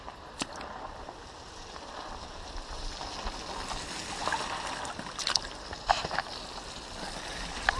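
Shallow stream water running past a microphone held just above the surface, with mountain bike tyres splashing through the ford as riders cross; the splashing grows louder in the second half, with a few sharp splashes about five and a half to six and a half seconds in.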